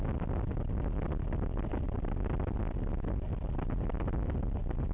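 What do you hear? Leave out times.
Motorcycle riding on a gravel road, heard from the bike itself: a loud, steady rumble of engine, tyres and wind on the microphone.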